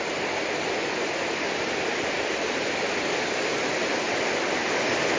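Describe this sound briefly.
Sea surf breaking and washing up a sand beach in a steady hiss, with two louder stretches of deeper rumble.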